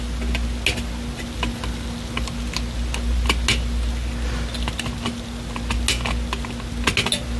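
Flush-cut pliers snipping the excess wire leads of soldered components on a circuit board: about six sharp clicks at uneven intervals, one or more seconds apart, with two in quick succession near the end.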